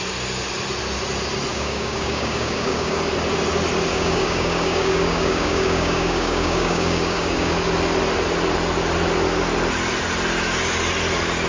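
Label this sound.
machine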